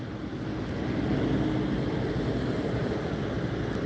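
Steady low rumble of vehicle noise, swelling slightly after the first second.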